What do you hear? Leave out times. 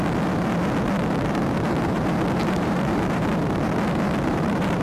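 Steady engine and airflow noise heard inside a jet airliner's cabin in flight after takeoff: a constant loud rush with a low hum underneath.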